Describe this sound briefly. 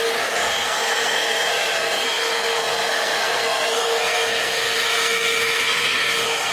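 Head Kandy Commitment Issues blow-dry brush running: a steady rush of blown air with a constant motor whine.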